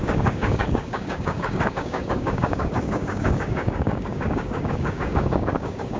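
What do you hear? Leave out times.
Steam-hauled passenger train running along the line, heard from an open carriage window.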